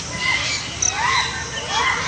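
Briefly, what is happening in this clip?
Many birds calling over one another in short, arching chirps over a steady wash of background noise.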